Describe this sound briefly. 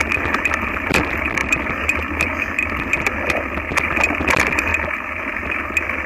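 Mountain bike rattling and clattering over a rough dirt singletrack, picked up by a camera on the handlebar: a steady rumble from the tyres and frame, broken by many sharp knocks as the bike jolts over the ground.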